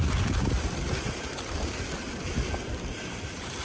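Wind buffeting the microphone in rumbling gusts during the first second, settling into a steady rushing hiss of wind and falling rain.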